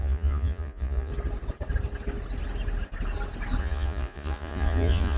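Wind buffeting the microphone in gusts, a low rumble that swells about four and a half seconds in, with road traffic going by underneath.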